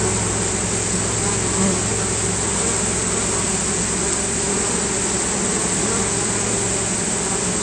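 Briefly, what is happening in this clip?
A honey bee swarm buzzing with a steady, continuous hum as the bees crowd into a hive box.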